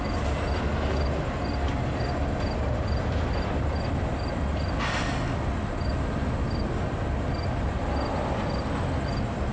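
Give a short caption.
Double-stack intermodal freight train's loaded well cars rolling past on the rails, a steady low rumble.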